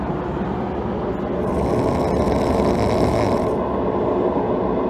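Sleeping puppy snoring: a loud, continuous, rough low rasp that cuts off suddenly near the end.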